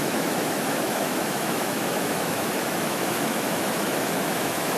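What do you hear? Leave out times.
Ocean surf breaking, an even, steady rush of noise.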